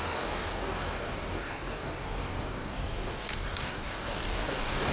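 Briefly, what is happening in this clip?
Steady rush of wind and moving inlet water on an action-camera microphone.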